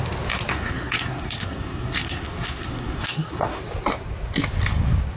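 Scissors clicking and scraping against a plastic water bottle as the blade point is worked into it to punch a hole: faint, irregular small clicks.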